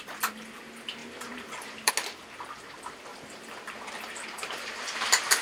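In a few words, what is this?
cat paws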